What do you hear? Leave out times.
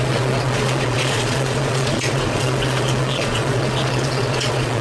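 Scattered small crackles and clicks of crispy fried tilapia skin and bones being pulled apart by hand.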